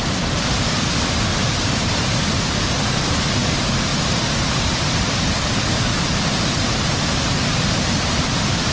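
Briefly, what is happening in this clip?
Waterfall close by: a steady, loud rush of falling water.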